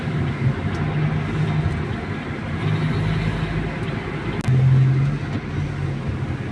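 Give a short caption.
Car driving on a paved road, its engine hum and tyre noise heard from inside the cabin.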